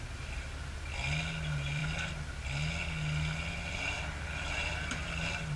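Lifted Jeep Cherokee XJ rock crawler's engine running under a steady low rumble and revved in several bursts of throttle, its pitch rising and falling as it works over the rocks.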